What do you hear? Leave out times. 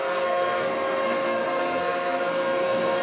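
Launch of a large flat-decked warship down a slipway: one long, steady horn blast over a dense noise of the moving hull.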